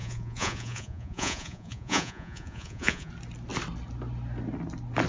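Spinal joints popping under chiropractic adjustments: a series of short, sharp cracks, about one a second, over a steady low hum.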